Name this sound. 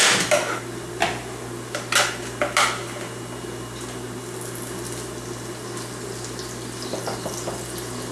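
pouring liquid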